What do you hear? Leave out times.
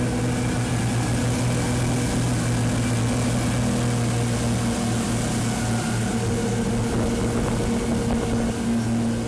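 Motorboat engine running steadily at cruising speed, a loud, even drone, over the rush of wind and water as the hull moves.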